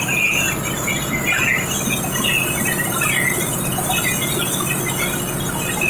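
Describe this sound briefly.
Coal washing plant machinery running with a steady hum.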